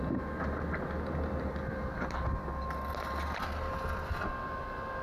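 Stick (arc) welding with a 2.5 mm electrode on a steel office-chair gas-lift column: a short weld about two and a half seconds in, a second and a half of arc hiss and crackle with two sharp pops, over a faint steady hum.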